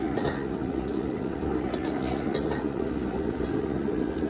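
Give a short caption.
High-pressure gas wok burner roaring steadily at full flame under a wok. A steel ladle scrapes and clacks against the wok over the roar while noodles are stir-fried.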